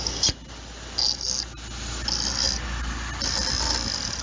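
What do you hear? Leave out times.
Tormach PCNC 770 CNC mill peck-drilling a deep hole in aluminium with a long drill bit.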